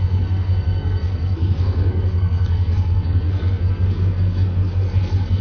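Diesel locomotive engine running steadily: a deep, rapidly pulsing drone with a faint thin whine over it.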